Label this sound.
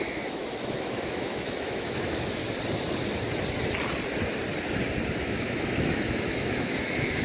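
rushing water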